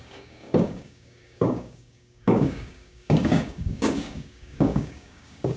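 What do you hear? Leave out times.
Footsteps on wooden floorboards.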